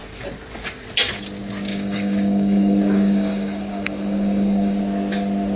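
A steady machine hum at an unchanging pitch sets in about a second in and keeps running, growing a little louder, with a sharp click just as it starts.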